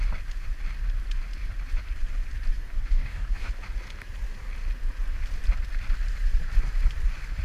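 A bicycle rolling along a rough dirt path, its tyres giving a steady noise and the frame and parts giving off scattered small rattles and clicks. Underneath is a constant low rumble of wind and vibration on the microphone.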